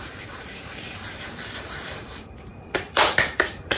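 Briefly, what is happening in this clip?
Dried fenugreek leaves (kasoori methi) crushed and rubbed between bare palms: a faint, dry rustling.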